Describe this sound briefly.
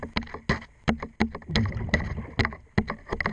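Underwater sound of a diver breathing from a regulator.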